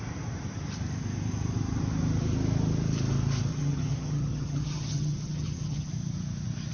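A motor vehicle's engine droning in the background, growing louder in the middle and then easing off, over a steady high hiss, with a few faint clicks.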